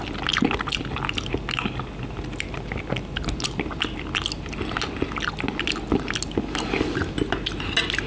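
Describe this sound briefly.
Close-miked chewing of creamy mushroom pasta: a dense, irregular run of soft wet mouth clicks and smacks.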